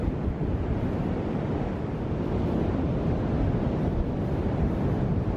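Strong wind buffeting the microphone in a steady low rumble, with ocean surf breaking underneath.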